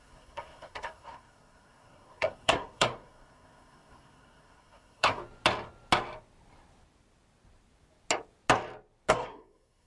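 Hammer striking a steel repair piece on a Triumph TR2 chassis rail, tapping it into place. A few light taps come first, then three groups of three sharp, ringing metal blows.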